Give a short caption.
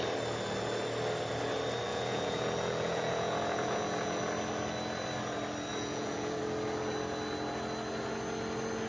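Homemade belt sander running, its washing machine motor driving the drum through a V-belt and pulleys.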